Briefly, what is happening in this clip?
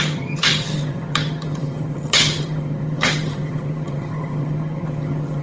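Kitchen knife dicing a red onion on a wooden cutting board.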